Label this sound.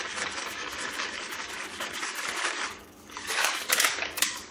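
plastic bag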